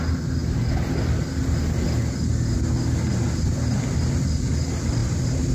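Bees, bumblebees among them, buzzing as they fly around flowers. Behind them runs a steady, evenly pulsing high trill of crickets.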